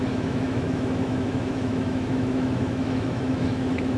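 Steady mechanical room hum with one held low tone, unchanging throughout.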